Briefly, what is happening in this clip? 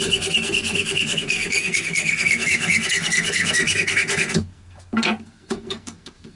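Hacksaw cutting a metal tube clamped in a bench vise: continuous rasping strokes that grow louder, with a ringing tone from the tube sliding steadily lower in pitch.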